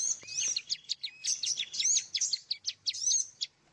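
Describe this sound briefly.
Bird-lure recording of small songbirds, a bar-winged prinia (ciblek) and a sunbird (kolibri), giving rapid, overlapping high chirps and trills with only brief pauses. This is a lure call played to draw small birds in.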